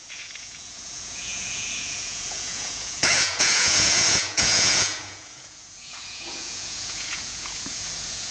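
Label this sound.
power driver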